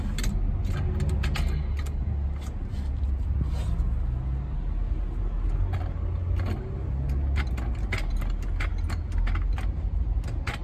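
Hydraulic trolley jack being pumped to lift the front of an ATV: irregular metallic clinks and rattles from the jack and its handle, over a steady low rumble.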